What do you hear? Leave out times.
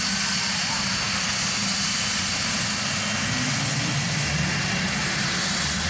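UH-60 Black Hawk helicopter running on the ground with its rotor turning slowly. Its twin turboshaft engines give a steady high whine over a constant rushing noise, with no change in level.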